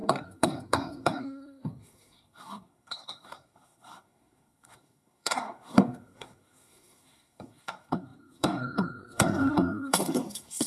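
Soft-faced mallet blows on a two-stroke engine's crankshaft and flywheel, struck to knock the stuck flywheel off the crankshaft. The blows come in bunches, each hit giving a short metallic ring.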